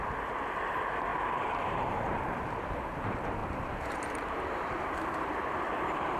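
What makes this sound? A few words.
traffic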